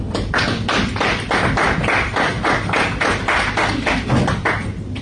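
Hands clapping in a steady, even rhythm, about five claps a second, for about four seconds, dying away near the end.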